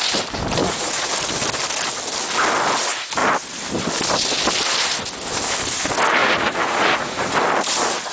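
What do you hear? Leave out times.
Skis sliding and scraping over packed snow on a downhill run, mixed with wind rushing over the microphone; the noise swells and fades again and again.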